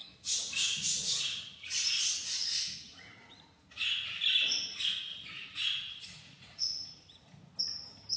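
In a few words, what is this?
budgie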